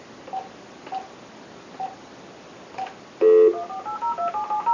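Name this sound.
telephone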